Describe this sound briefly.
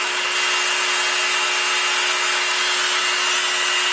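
Proxxon MF 70 mini milling machine with a CNC conversion milling aluminium: the spindle runs steadily as the small end mill cuts, a constant hiss with a steady whine.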